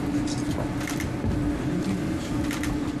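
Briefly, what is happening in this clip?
Light clicks and clatter of chopsticks and dishes at a restaurant counter over a steady low hum.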